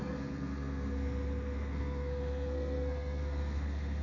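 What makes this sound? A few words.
reversing beeper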